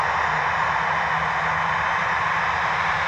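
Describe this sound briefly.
Jet engine noise from a Boeing 737-800's CFM56-7B turbofans at takeoff power: a steady, loud rush of noise over a low rumble.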